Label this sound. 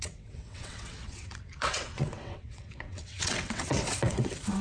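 shrink wrap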